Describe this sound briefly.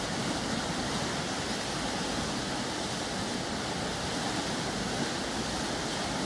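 Fast-flowing, churning river water rushing along a stone quay wall: a steady, loud rush of turbulent water.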